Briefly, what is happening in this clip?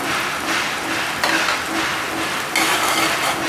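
Thick prawn and pui-seed curry sizzling and bubbling in a non-stick pan.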